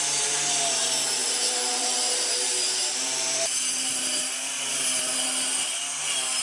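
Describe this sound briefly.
A few faint knocks.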